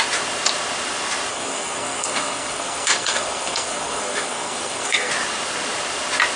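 Light, irregular clicks of a small plastic measuring spoon tapping against a plastic tub while scooping and levelling gelatin powder, the loudest pair about two and a half seconds in, over faint room tone.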